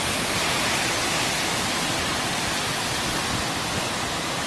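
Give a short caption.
Steady rushing roar of ocean surf, with a couple of brief knocks.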